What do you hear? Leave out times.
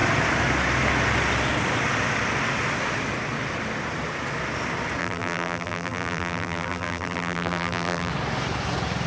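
Heavy diesel trucks driving slowly past in traffic, their engines running with a steady low hum over continuous road noise.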